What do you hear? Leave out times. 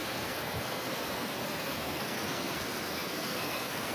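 Small mountain waterfall cascading over rocks: a steady, unbroken rush of water.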